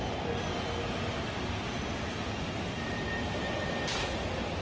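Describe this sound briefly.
Steady low rumble of jet aircraft engines across the airfield.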